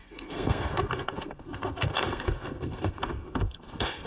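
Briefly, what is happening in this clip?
Scattered light clicks and knocks at irregular times as hands handle a car's accelerator pedal assembly and set its mounting bolts back in.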